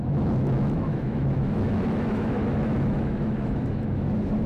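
Seoul Metro Line 5 subway train running, heard from inside the car: a loud, steady rumble with a low hum, swelling up just as it begins.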